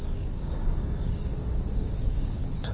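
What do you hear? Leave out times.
Insects trilling steadily on one high note, over a low rumble on the microphone.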